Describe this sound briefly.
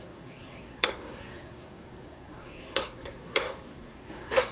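Scattered clinks and knocks of a metal spoon against a small pot and a ceramic plate, some ringing briefly.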